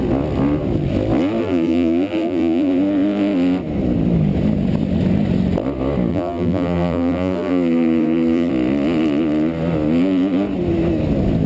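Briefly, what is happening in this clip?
Kawasaki KX250F's four-stroke single-cylinder engine heard on board, loud, its revs climbing and dropping over and over as the throttle is worked through the corners and straights of a dirt motocross track.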